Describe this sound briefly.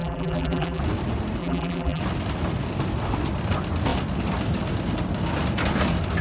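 Narrow-gauge slate wagons freewheeling downhill under gravity with no locomotive: a steady rumble and rattle of steel wheels on the rails, with an occasional click.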